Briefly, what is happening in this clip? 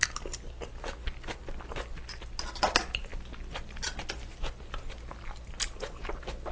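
Close-miked chewing of spaghetti and meatball in tomato sauce: many soft, wet mouth clicks and smacks in an uneven stream.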